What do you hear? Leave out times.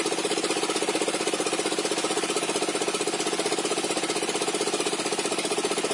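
Homemade table saw's circular blade ripping an old mahogany log lengthwise, a loud, steady machine drone with the hiss of the cut.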